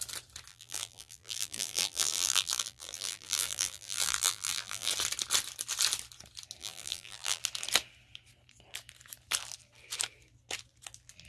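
Packaging being handled and torn open by hand: irregular crinkling and tearing rustles with many small clicks, and one sharp click about seven and a half seconds in.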